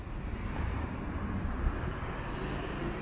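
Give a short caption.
Road traffic: a motor vehicle's engine and road noise, growing louder.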